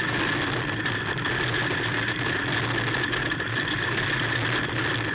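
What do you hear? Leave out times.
Off-road rally car's engine running hard under load, heard loud from inside the cockpit.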